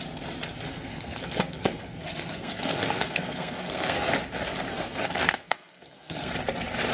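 Thin plastic mailer bag crinkling and rustling as it is cut and pulled open by hand. There is a short pause about five and a half seconds in.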